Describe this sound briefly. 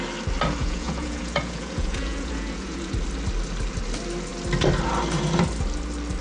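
A cooking utensil scraping and knocking against a pan as an eggplant, pork and tofu stir-fry is scooped out.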